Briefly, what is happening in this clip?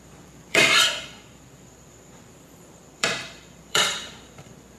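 Metal spoon knocking and scraping against a plate as food is pushed around on it: about a dozen separate clinks and short scrapes at irregular intervals, some with a brief ring.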